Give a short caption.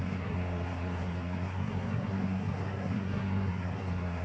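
Amphibious pontoon excavator's diesel engine running steadily under hydraulic load, its tone stepping up and down as the long-reach boom and bucket are worked.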